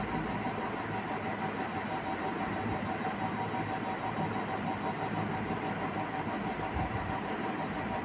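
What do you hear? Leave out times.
A steady machine hum and whir with a constant high-pitched tone running through it, unchanging throughout.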